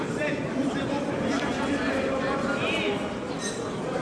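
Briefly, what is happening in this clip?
Indistinct voices and chatter echoing in a large hall.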